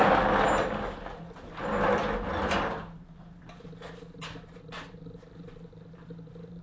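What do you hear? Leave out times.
A person moving about and settling onto a low stool.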